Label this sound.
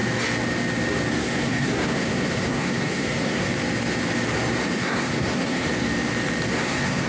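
kitchen noise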